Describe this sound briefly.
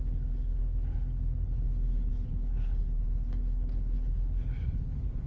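Engine of a stopped off-road vehicle idling steadily, heard from inside the cab, with a constant low hum.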